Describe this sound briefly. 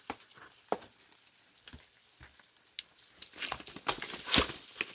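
Cardboard flats and a cardboard box being handled and shaken over a plastic tub to knock dubia roach nymphs out.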